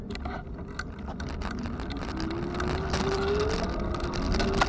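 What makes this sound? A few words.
ride noise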